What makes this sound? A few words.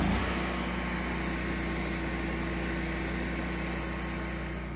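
generator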